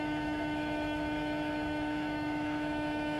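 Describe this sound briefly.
Electric motor and propeller of an Albatross fixed-wing drone spinning up for takeoff.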